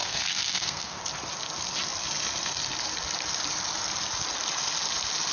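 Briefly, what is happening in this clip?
Garden hose spray splashing onto wet paving stones and a St. Bernard puppy.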